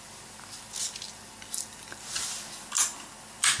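Computer keyboard being typed on: a few soft taps, then a sharp key press about three seconds in and two more quick presses just before the end, the Ctrl+Z undo shortcut.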